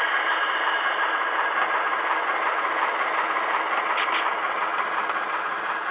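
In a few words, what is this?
model locomotive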